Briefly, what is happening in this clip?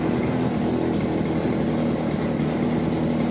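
Ice auger's two-stroke engine cold-starting.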